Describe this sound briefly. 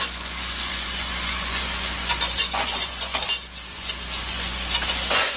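Automated head-crack sorting machine running, a steady low hum with a broad hiss.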